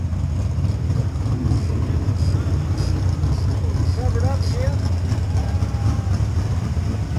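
In-car camera audio from a sprint car: a loud, steady low rumble of the engine with wind on the microphone. A faint voice is heard about halfway through, and the sound cuts off abruptly just before the end.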